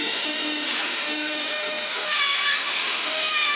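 Metabo KFM 15-10 F bevelling milling machine cutting a chamfer along the edge of a thick metal plate: steady, loud motor and cutter noise, with a higher whine joining about two seconds in.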